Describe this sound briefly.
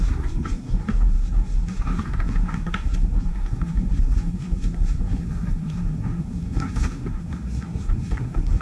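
Metal tongs and hands scraping and scratching in oil-bonded casting sand.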